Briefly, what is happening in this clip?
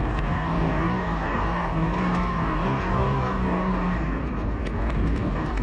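USAC sprint car's V8 engine heard from on board while lapping a dirt oval.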